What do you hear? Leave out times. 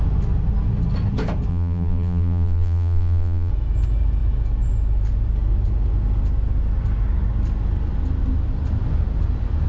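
Passenger train running, heard through an open carriage window as a loud steady rumble of wheels on rails and rushing air.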